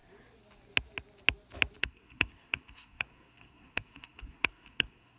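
Stylus tip tapping and ticking on a tablet's glass screen while handwriting, sharp irregular clicks about three a second, the first the loudest.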